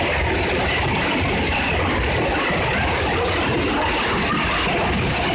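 Waterfall rushing, a steady, even wash of falling water.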